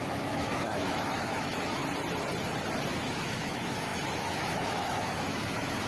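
Steady rushing noise of busy road traffic close by, with cars driving past and stopping at the roadside.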